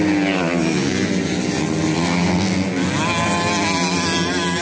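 Racing dirt-bike engines running at high revs as the bikes ride through a bend, their pitch wavering, one rising as it accelerates about three seconds in.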